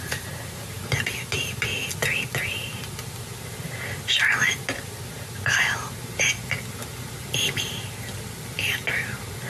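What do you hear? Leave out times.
A person whispering close to the microphone in short breathy bursts, with small mouth clicks between them.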